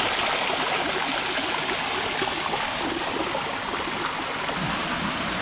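Steady rushing water of a mountain-stream waterfall.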